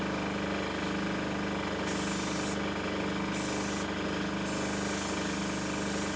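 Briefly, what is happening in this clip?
Air compressor running with a steady hum while an airbrush sprays paint.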